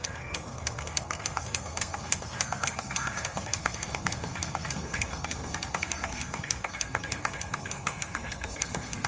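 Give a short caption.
Rapid, irregular light clicking and ticking.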